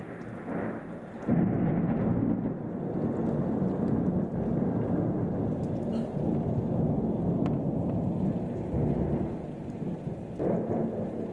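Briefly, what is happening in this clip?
Thunder from nearby lightning rolling in long rumbles over steady rain.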